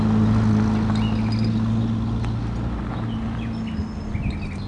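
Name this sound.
hum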